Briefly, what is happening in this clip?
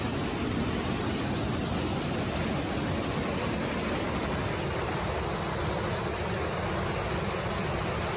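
Whitewater rapids of the Merced River rushing steadily over rocks, a dense, even wash of water noise.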